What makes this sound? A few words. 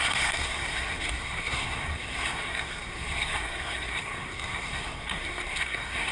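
kayak splashing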